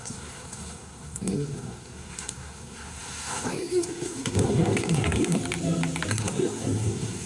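Computer keyboard being typed on: a quick, uneven run of key clicks that starts about three and a half seconds in.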